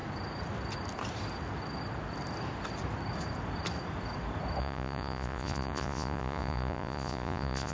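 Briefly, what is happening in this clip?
Crickets chirping in a steady, evenly repeated pulse, with scattered sharp taps of hands and shoes on brick paving.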